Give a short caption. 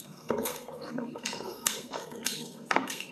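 Close-miked wet chewing and lip-smacking of two people eating grilled chicken inasal with their hands: a dense stream of small smacks, clicks and squelches.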